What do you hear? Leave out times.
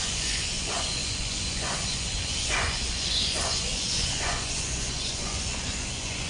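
Outdoor ambience.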